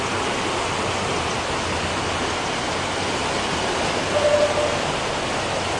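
Steady rushing of water let out through a river lock's sluices as the lock chamber is emptied.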